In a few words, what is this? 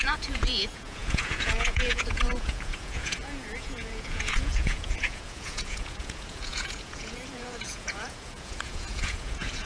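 creek water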